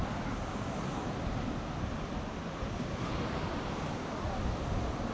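Sea waves washing onto the beach, a steady surf rush, with wind buffeting the microphone.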